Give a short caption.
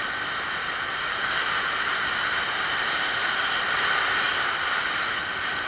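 Yamaha Axis 90 scooter under way.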